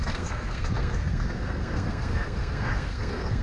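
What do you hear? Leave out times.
Wind buffeting a helmet-mounted action-camera microphone as a Rocky Mountain full-suspension mountain bike rolls fast down a dry dirt singletrack, with steady tyre noise and chassis rattle over the rough ground.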